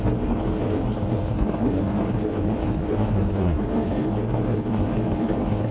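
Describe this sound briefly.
Mazda RX-8 cruising at expressway speed, heard inside the cabin: a steady rush of tyre and road noise with the low hum of its rotary engine. A faint steady tone fades in and out at times.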